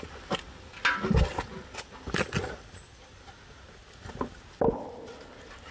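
Intermittent knocks and clicks of objects being handled, a duller thud about a second in and a sharp click near the end.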